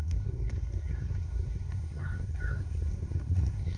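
Steady low rumble of a car driving slowly, heard from inside the cabin, with a few faint snatches of voice.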